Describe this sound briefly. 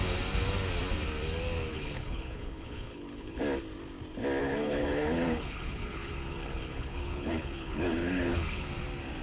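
Dirt bike engine revving up and falling back over and over as the rider accelerates and shifts along the trail, heard from the rider's helmet over a low wind rumble.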